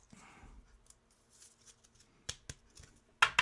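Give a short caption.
A trading card being slipped into a plastic sleeve and rigid plastic top loader.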